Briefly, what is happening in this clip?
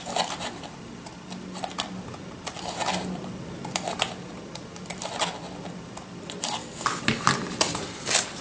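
Small scissors snipping off the overhanging edge of a sticker on a paper planner page, as irregular sharp clicks, with the paper rustling as the page is handled.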